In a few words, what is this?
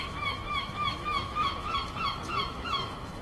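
bird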